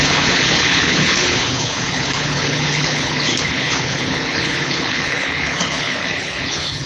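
Steady background noise with a faint hum, over which a screwdriver wrapped in a cloth gives a few light clicks and scrapes as it pries at a car door's window trim strip.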